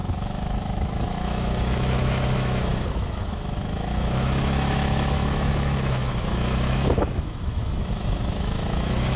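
Motor scooter engine running steadily under the rider, with road and wind noise, and a brief knock a little before the end.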